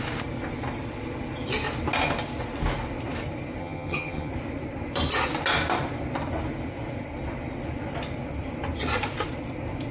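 Metal tongs knocking and scraping against a wok while stir-fried rice noodles are tossed: a few scattered clatters, the loudest a short cluster near the middle, over a steady low background noise.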